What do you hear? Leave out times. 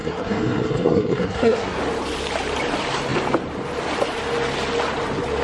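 Water rushing past a sailboat's bow as it moves under way, with wind buffeting the microphone and a steady hum underneath.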